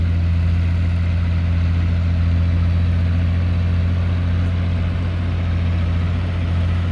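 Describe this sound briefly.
Ursus 1214 tractor's six-cylinder turbo-diesel engine running steadily under load, around 1600 rpm, as it pulls a plough through the soil.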